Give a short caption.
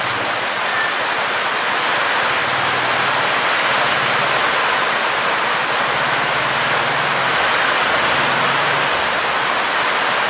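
Heavy rain in a steady downpour, with runoff pouring off the roof edges.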